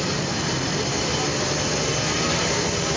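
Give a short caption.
Speedway motorcycle engine running steadily, without rising or falling in pitch.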